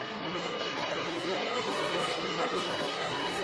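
Steady whir of running machinery, even throughout, with two faint high whining tones held over it.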